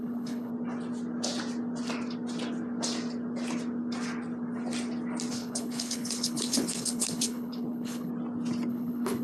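Plastic blister packaging of an MP3 player being cut and worked open: short crisp snips and rustles about twice a second, a quick run of a dozen clicks past the middle, and one sharp click near the end, over a steady low hum.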